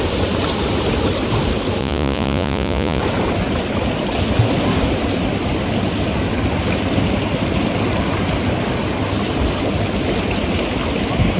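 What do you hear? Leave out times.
The Ganges river in fast flow, its turbulent water rushing with a steady, even noise.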